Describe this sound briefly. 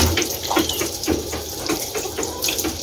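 Water running from an outdoor tap into a metal sink as armadillo innards are rinsed under it, with splashing and handling sounds.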